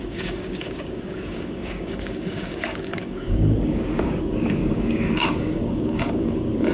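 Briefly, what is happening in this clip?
Chewing and biting of hard baked cornstarch chunks: scattered sharp, crackling crunches.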